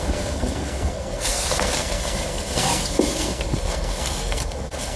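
Cardboard boxes and plastic packaging being shifted and rustled by hand, with small clicks and one sharp knock about three seconds in, over a steady low rumble.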